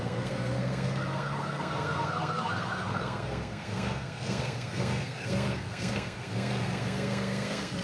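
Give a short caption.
A monster-truck school bus's engine running loud and revving, with a siren sounding over it.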